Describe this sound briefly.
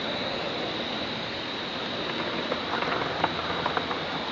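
Coal-fired Gauge 3 live-steam model of an LNER Ivatt Atlantic locomotive running with its train: a steady hiss and rush of steam.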